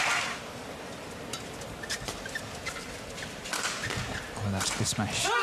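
Crowd cheering dies away in the first half second. A quieter stretch follows, broken by a few sharp clicks. Near the end comes a loud, falling, warbling vocal sound.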